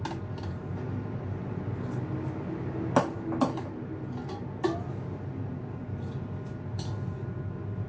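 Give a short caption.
Kitchen utensils and cookware clinking and knocking: scattered sharp clicks.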